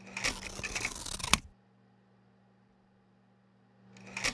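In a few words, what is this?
rustling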